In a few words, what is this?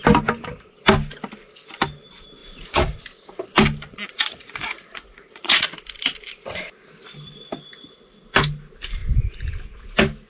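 knocks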